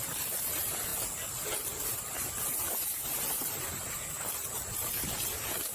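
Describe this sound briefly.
Footsteps through leafy undergrowth, with the rustle of brush, clothing and a body-worn camera over a steady hiss.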